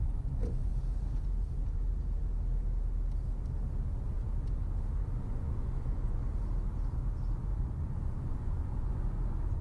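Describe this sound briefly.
Car pulling away from a stop and driving along a city street: steady low rumble of engine and tyre noise.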